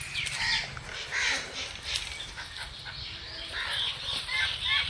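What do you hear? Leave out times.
Birds chirping outdoors: many short calls.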